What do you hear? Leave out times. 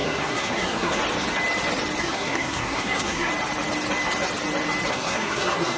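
A vibration test table running under a 3000 kVA oil-filled transformer that is strapped down for a transport vibration test: a steady mechanical noise with a faint high whine in it.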